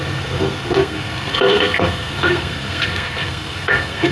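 A perforated metal slotted spoon clinking a few times against the frying pan and a steel plate as fried sabudana vadas are lifted out of the oil, with a faint sizzle of hot oil underneath.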